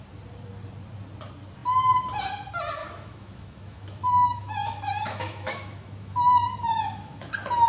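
Baby macaques giving short, high cooing calls that fall in pitch, several of them, some in quick pairs, starting about one and a half seconds in.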